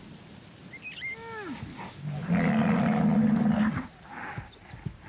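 Black rhinoceros calling: a short falling squeal about a second in, then a louder, steady low-pitched call lasting about a second and a half.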